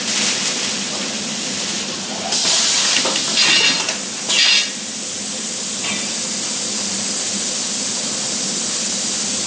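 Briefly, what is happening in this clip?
Arc welding sizzling and hissing steadily.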